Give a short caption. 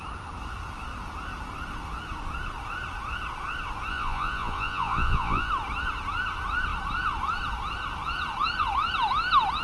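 Emergency-vehicle siren on a fast yelp, with rapid up-and-down sweeps.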